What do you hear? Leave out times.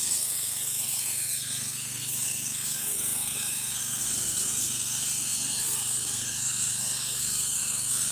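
Pressure washer wand blasting water onto a concrete driveway: a steady hiss of spray over the machine's constant hum.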